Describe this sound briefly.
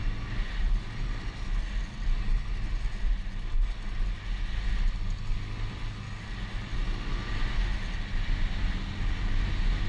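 Motocross dirt bike engine ridden hard on a trail, its revs climbing and dropping again and again with the throttle and gear changes, heard from a helmet-mounted camera with a heavy low rumble of wind and road noise.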